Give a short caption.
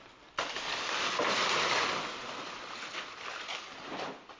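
A sharp snap.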